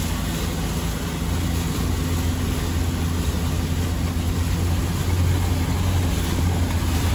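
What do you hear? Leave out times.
Four-wheel-drive's engine running with a steady low drone inside the cab while it wades through floodwater covering the road, with water washing against the wheels and body.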